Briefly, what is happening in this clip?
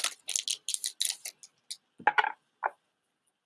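Foil booster-pack wrapper crinkling and tearing in gloved hands.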